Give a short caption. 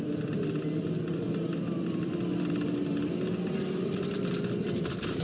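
Police patrol car's engine running hard under acceleration, heard from inside the cabin over road and tyre noise. Its note climbs slowly and drops back in steps a few times as the car speeds up and slows for a turn.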